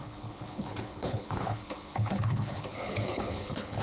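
Scattered light clicks and taps of hands working at the rubber door seal on a washing machine's tub front, with a few soft knocks around the middle and near the end.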